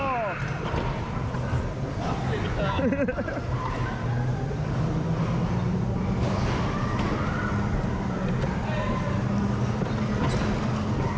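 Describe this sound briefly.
Dodgem car running around the rink, heard from the driver's seat.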